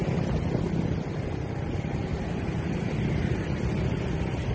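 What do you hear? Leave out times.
Wind rushing over the microphone while riding, over the steady drone of surrounding motorbike and scooter traffic.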